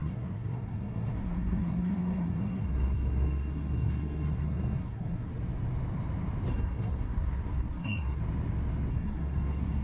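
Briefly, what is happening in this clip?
Cummins ISX diesel engine of a 2008 Kenworth W900L semi truck running under way, heard inside the cab as a steady low drone with road noise.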